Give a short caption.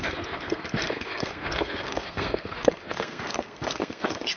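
Footsteps of a person running downhill through dry grass and brush, with scuffing and rustling at every stride.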